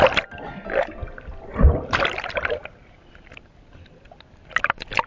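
Lake water splashing and sloshing right against a waterline camera as a swimming border collie paddles close by, in irregular bursts with a quieter lull shortly before the end.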